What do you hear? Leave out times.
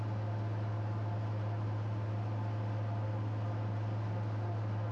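International 1256 tractor and PTO-driven New Holland 790 forage harvester running steadily under load, chopping standing corn with a low, even drone.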